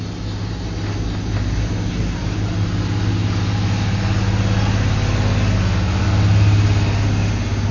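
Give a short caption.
Handheld hot air gun running: a steady hum from its blower fan with a rush of air, held close to the phone's screen to heat it and soften the display adhesive.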